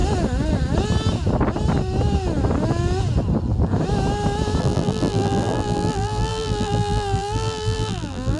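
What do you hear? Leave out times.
Chainsaw cutting a maple stump, its engine pitch sagging under load in the wood and rising again as it revs free.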